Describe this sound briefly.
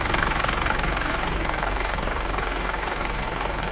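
Isuzu Panther's four-cylinder diesel engine idling cold with a steady diesel knock, just after a rebuild with new piston rings and seals.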